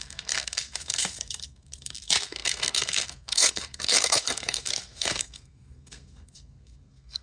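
A foil trading-card booster pack wrapper being torn open by hand, crinkling and crackling in a run of sharp rustles that stops about five seconds in. After that come only a few faint ticks as the cards are handled.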